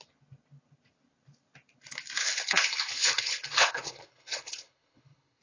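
Wrapper of an Upper Deck hockey card pack being torn open by hand, crinkling for nearly three seconds, beginning about two seconds in, after a few faint clicks.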